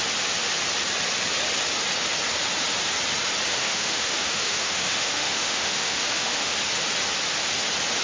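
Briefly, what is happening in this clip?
Steady rushing of Tom Branch Falls, a tall cascade spilling over rock ledges into Deep Creek.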